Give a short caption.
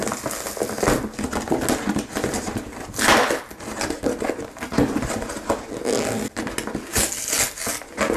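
A large cardboard shipping package being opened by hand: packaging crinkling and rustling with many sharp crackles and taps.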